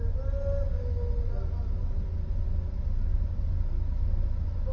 Magnetic Resonance Centre and Gainsborough Grove, Newcastle upon Tyne, UK - Gainsborough Grove
Two men singing in Newcastle University grounds, taxi waiting on street then drives off. Recorded on Sony PCM-M10 out of window of terraced house on Gainsborough Grove. Around midnight.
31 March 2016